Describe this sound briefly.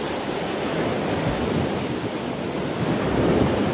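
Storm surf rushing up and washing against a seawall.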